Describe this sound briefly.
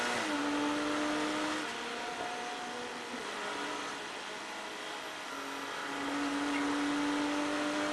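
Porsche Cayman race car's flat-six engine heard from inside the cockpit, pulling hard up through the gears. Its pitch climbs steadily and drops back at each gear change, several times over.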